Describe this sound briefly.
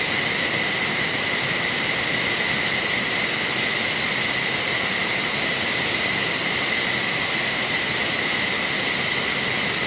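F-15SG fighter jet turbine noise during ground start-up: a steady high-pitched whine over a loud rushing hiss, unchanging throughout.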